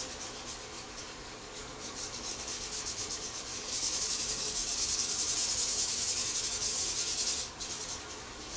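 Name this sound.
charcoal drawing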